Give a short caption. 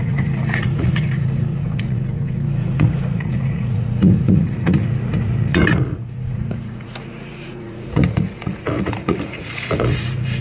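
Scattered sharp clicks and knocks as metal pliers handle brittle, liquid-nitrogen-frozen pieces of Line-X coating against a steel bowl and wood, over a steady low hum.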